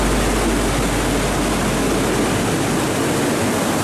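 Ocean surf: a steady rush of breaking waves, with a deep low rumble that fades out about halfway through.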